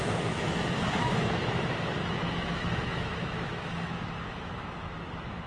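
NJ Transit bilevel passenger train rolling away along the track. A steady rumble with a low hum fades over the last few seconds as the cab car end recedes.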